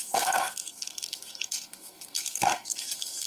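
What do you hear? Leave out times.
Hard plastic parts of a Sentinel 1/12-scale VR-052T Ray action figure being handled: scattered clicks, taps and short scrapes as pieces are fitted together and joints are moved.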